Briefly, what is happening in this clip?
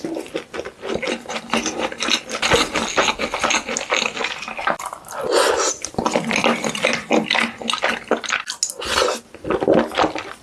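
Close-miked wet chewing and mouth smacking of short pasta in a thick cream sauce: many quick, sticky clicks in a steady run, broken by a few short pauses between bites.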